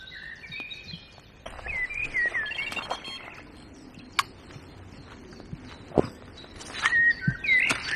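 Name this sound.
birds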